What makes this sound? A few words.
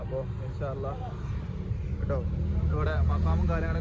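speech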